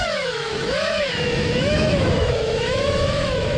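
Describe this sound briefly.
Five-inch FPV quadcopter's HypeTrain 2207 2450KV brushless motors and props on 4S whining, the pitch swooping up and down with quick throttle changes.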